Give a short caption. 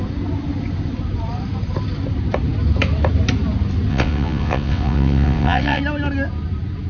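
Heavy steel cleaver chopping fish on a wooden log block.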